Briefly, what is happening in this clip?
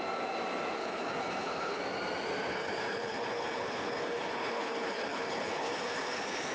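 Train locomotive running loudly alongside the platform with a steady, many-toned drone.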